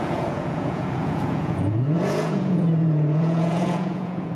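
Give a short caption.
Car engine heard from inside the cabin, running steadily at low revs.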